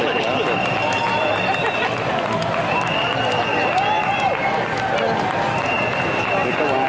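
A street crowd of many overlapping voices chattering and calling out. A high, steady whistle-like tone sounds in three stretches of about two seconds each, with short gaps between them.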